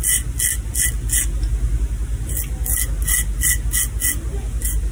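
1960 Gillette Flare Tip double-edge safety razor with a Super Iridium blade scraping a day's stubble off a lathered cheek. It makes a faint, rhythmic rasp of short strokes, about three a second, with a pause about one and a half seconds in.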